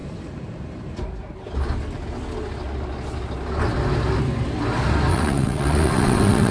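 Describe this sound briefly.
Diesel engine of a 2006 Scania R tractor unit idling in neutral, heard inside the cab.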